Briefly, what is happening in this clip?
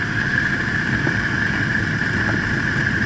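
Small air taxi's propeller engine droning steadily, heard from inside the cabin, with a few brief knocks.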